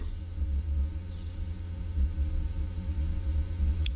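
A steady, low electrical mains hum with a buzzy string of overtones, picked up in the microphone's audio.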